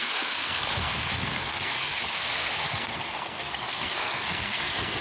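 Steady rush of water pouring from a pipe outlet into a tank, splashing over a person standing under the stream and into the water below.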